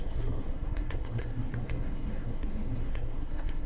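Keys being pressed in a run of short, irregular clicks as a division is keyed in to work out a voltage, over a faint low hum.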